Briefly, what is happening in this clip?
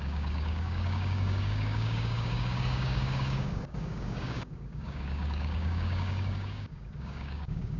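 An engine running and revving up.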